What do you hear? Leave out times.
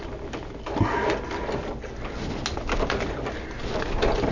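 Plastic parts of a large transforming robot figure clicking and rubbing as they are handled and pressed together, with scattered small clicks as tabs are pushed into place.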